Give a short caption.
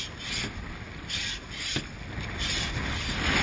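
Wind buffeting the microphone over sea water lapping at an inflatable boat, with occasional rustles and knocks as a kitesurf kite is pulled from its bag and handled on the tubes.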